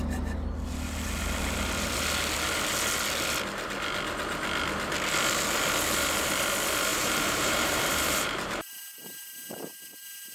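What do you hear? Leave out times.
Bench belt sander running, with a wooden flute blank pressed against the belt.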